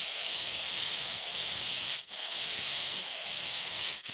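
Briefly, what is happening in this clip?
Angle grinder running with its disc ground against a spring-steel knife blank, a steady high grinding hiss.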